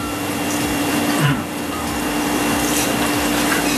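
Steady low mechanical hum of room noise, with a short closed-mouth "mm" from a man chewing, about one and a half seconds in.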